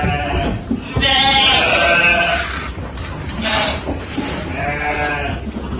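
A flock of sheep bleating, about four overlapping calls, the loudest about a second in.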